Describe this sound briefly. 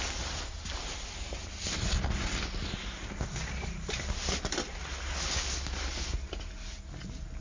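Footsteps and rustling handling noise on a hard floor.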